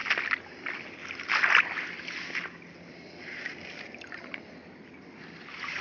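Shallow water splashing and sloshing as someone wades through flooded grass and handles a PVC-pipe eel trap lying in the water. There are several splashes, the loudest about one and a half seconds in and another cluster near the end, over a steady high insect trill.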